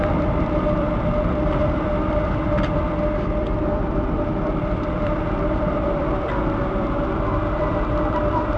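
Berlin S-Bahn electric train running through the station: a steady rumble with a motor whine that slowly falls in pitch as the train slows, and a few faint clicks.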